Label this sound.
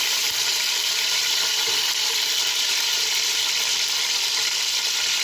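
frying vegetables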